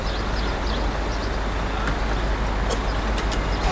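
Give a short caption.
Fuel pump nozzle handled and pushed into a car's filler neck with a few clicks.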